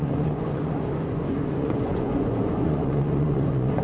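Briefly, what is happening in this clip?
Narrow-gauge railcar engine running steadily as it rolls along the track.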